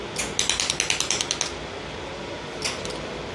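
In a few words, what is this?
laser welder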